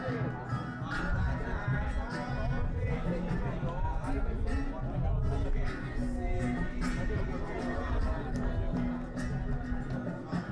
Cachoeira, BA, Brasil - Quinta do Preto Velho
Audio da rua 25 de junho, rua cheia de bares, gravado durante uma pequena caminhada pela mesma. No momento da gravação estava rolando música ao vivo em um dos bares. Captado para a disciplina de Sonorização ministrada por Marina Mapurunga na UFRB.
Audio captado utilizando um Tascam DR-100
Bahia, Brazil, 27 March 2014